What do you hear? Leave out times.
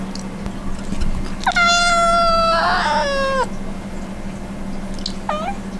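Siberian forest cat meowing again and again, begging to be let outside: about a dozen short meows, each falling in pitch.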